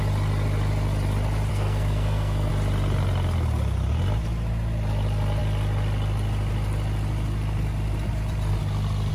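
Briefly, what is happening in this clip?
Komatsu D20A bulldozer's diesel engine running steadily under throttle.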